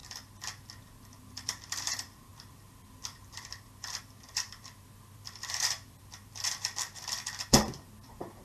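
MF3RS M 2020 magnetic 3x3 speedcube turned fast during a speedsolve, in quick runs of plastic clicks and clacks. A single loud thump about eight seconds in is the cube and hands coming down on the timer to stop it.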